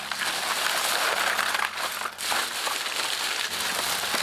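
Thin plastic shopping bags rustling and crinkling as hands rummage through them, a dense crackly rustle, with a low steady hum underneath.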